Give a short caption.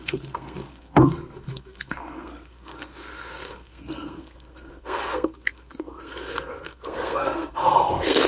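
Close-miked eating sounds: chewy jjolmyeon noodles slurped up and chewed, with irregular clicks and scrapes of chopsticks on the plate.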